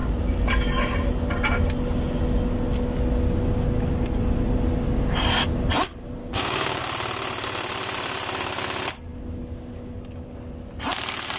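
An air impact wrench runs on a fastener in the top of a Mercedes-Benz Actros diesel engine's cylinder head, in two bursts of about three seconds each. The first burst starts a little past halfway through, and there is a short pause between them. Before that there is only a steady low hum.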